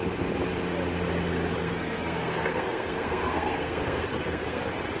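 A steady engine drone, a low hum with a few fixed pitches over a broad hiss, that eases off about halfway through.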